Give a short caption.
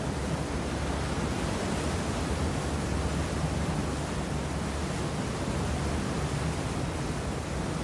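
Seawash at the stern of a cross-channel ferry: a steady rushing of churned sea water, with a steady low hum underneath.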